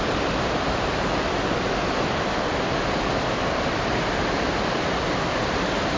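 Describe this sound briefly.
Steady rushing of flowing river water.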